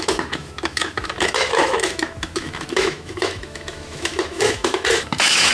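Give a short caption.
Plastic clicks and rattles as the lid of a KitchenAid mini food processor is fitted onto the bowl of pecans.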